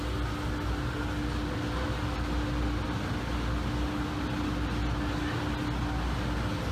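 Automatic car wash jets spraying water over a vehicle: a steady hiss of water with a low rumble and a constant machine hum, muffled by the vehicle's glass.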